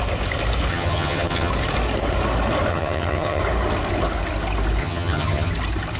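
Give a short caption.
Outdoor ambience: a steady rushing, trickling noise with a low rumble beneath it and a few faint high ticks.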